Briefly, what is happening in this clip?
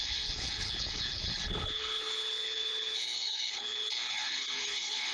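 Dremel rotary tool with a carbide burr running at high speed, a steady high whine, grinding down the high spots of a weld bead on a dirt bike engine case half.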